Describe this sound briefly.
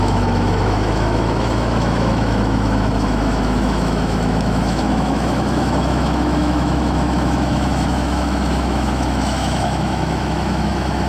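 Volvo BM T810 tractor's diesel engine running steadily at idle.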